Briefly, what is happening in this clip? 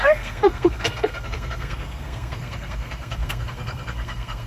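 A dog panting.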